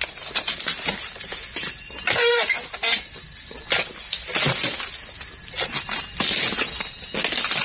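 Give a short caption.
A dodos, a chisel-bladed pruning pole, chopping into oil palm frond bases.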